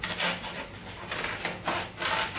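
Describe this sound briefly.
Scissors snipping through a paper pattern.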